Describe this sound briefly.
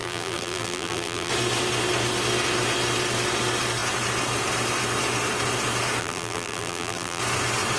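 Small metal lathe running steadily at speed, its motor and drive giving a constant hum and whine, while a turning tool takes a light finishing cut on a small brass rod.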